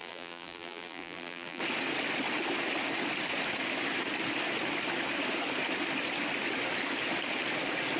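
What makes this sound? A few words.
stream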